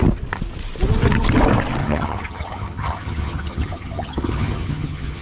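Rustling and scuffling of grass and clothing close to the camera, loudest about a second or two in and then easing off.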